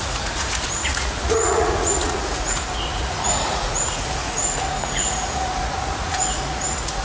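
A small bird calling: a run of short, very high, thin notes, roughly two a second, with a few faint clicks among them.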